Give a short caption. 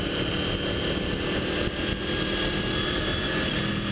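Motorcycle engine running at riding speed under heavy wind and road rush.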